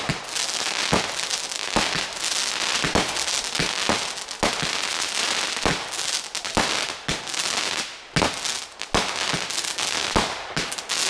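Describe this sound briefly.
Aerial fireworks going off in quick succession, starting suddenly.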